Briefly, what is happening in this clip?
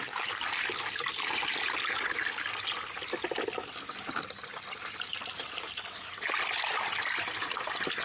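Hands washing vegetables and leafy greens in a plastic basin of water: irregular sloshing and splashing.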